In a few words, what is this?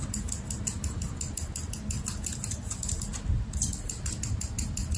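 marker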